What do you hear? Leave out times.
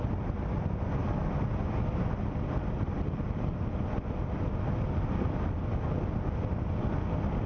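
Yamaha FX SVHO jet ski running flat out at about 40 to 50 mph: a steady engine and jet-pump drone mixed with rushing water and wind buffeting the microphone.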